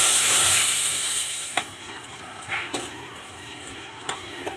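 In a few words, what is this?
frying pan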